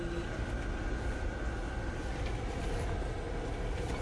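Jeep Wrangler's engine running at low revs while the Jeep crawls slowly in low gear over slickrock, heard inside the cab as a steady low rumble.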